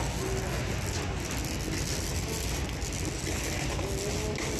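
Warehouse store background: a steady low hum with faint distant voices, and a single sharp click near the end.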